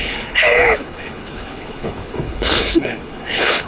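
A woman laughing: a breathy burst, then a short voiced laugh falling in pitch about half a second in, followed by two brief breathy laughs near the end.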